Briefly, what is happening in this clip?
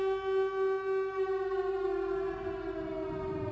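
A siren wailing.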